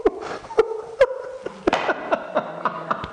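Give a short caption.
A man laughing in uneven bursts, with several sharp clicks among the laughter.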